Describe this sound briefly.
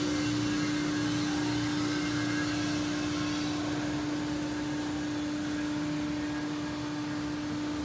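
Hydraulic power unit of a Samco Strong TC-75 cutting press running steadily.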